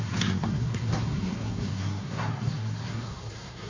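Marker pen and eraser rubbing on a whiteboard: a few short scratchy strokes over a steady low hum.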